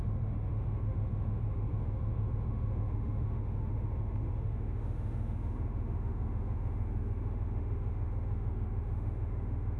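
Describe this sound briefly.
Semi truck's diesel engine idling, heard from inside the cab: a steady low rumble.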